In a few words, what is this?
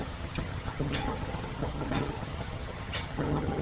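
ticking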